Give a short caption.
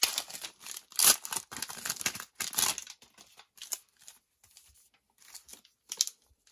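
Plastic cello-pack wrappers of trading cards crinkling and tearing as they are handled and ripped open.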